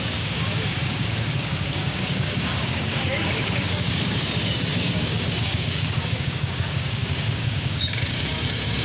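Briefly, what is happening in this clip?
Motorcycle engine running steadily at low speed, with tyre hiss on a wet road, heard from a motorcycle moving in slow traffic.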